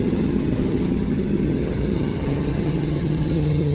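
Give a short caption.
Kawasaki Z750R's inline-four engine idling at a standstill.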